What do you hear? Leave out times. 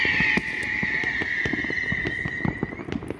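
Fireworks display: a rapid, continuous run of bangs and crackles from shells bursting overhead.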